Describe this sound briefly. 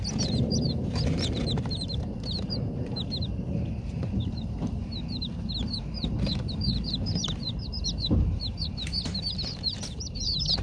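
A group of young domestic chicks peeping continuously: rapid, high chirps, each falling in pitch, over a low rumble.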